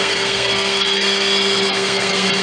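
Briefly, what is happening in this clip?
Electric random orbital sander running steadily against a solid mahogany table top, with a dust-extraction hose drawing air through it: an even hum with a faint high whine over the sanding hiss. It is a first sanding pass taking the old finish and watermarks off the top.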